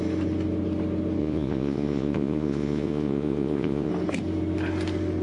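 2021 Ford Raptor pickup's engine idling steadily while it feeds the truck's Pro Power Onboard outlet, with a few light clicks as a plug is handled at the bed socket. The engine note dips briefly about four seconds in.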